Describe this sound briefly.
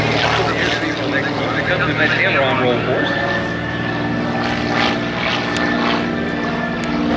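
Super Chipmunk's piston engine and propeller droning overhead during an aerobatic routine, the pitch sliding up and down as the plane manoeuvres.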